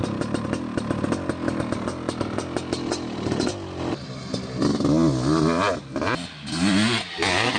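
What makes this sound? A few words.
dirt bike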